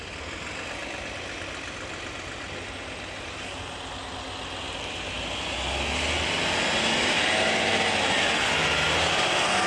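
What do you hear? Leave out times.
Motorcycle riding in traffic, heard through a helmet-mounted camera: engine and wind noise swelling and easing.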